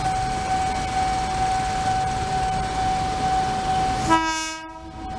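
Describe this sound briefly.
Passenger trains running past: a steady rumble of rail noise under a constant humming tone.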